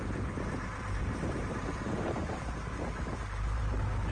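Motor boat engine running steadily with a low hum, with wind rushing on the microphone.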